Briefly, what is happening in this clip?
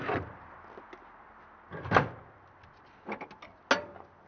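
Knocks and clunks of parts and boxes being handled against the wooden floor and sides of a plywood shipping crate, about half a dozen sharp ones spread out.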